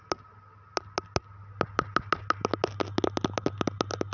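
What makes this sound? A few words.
clicks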